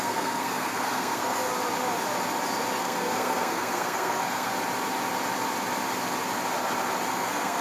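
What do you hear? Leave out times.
Metal lathe running and turning a workpiece under flood coolant: a steady machine noise with a constant high whine.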